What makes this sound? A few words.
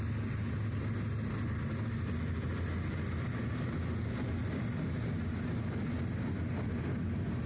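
train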